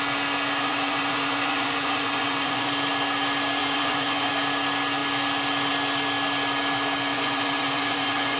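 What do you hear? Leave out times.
Electric heat gun blowing steadily with a constant fan whine, shrinking adhesive-lined marine heat-shrink tubing over a soldered wire splice.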